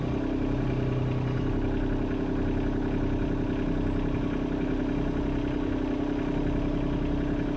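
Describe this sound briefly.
Kubota LX compact tractor's diesel engine idling steadily.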